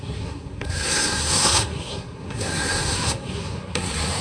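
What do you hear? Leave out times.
An 800-grit whetstone on a guided-rod knife sharpener being stroked along the edge of a clamped folding knife blade.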